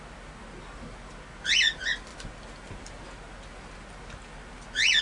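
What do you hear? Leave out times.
Great Dane puppy giving short, high-pitched yelps while play-fighting with an older dog.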